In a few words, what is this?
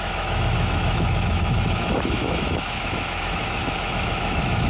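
tractor engine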